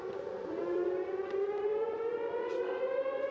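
Outdoor warning siren wailing, its pitch dipping slightly and then rising slowly over a few seconds. It is sounding for an alert said to be going off across the whole nation that day.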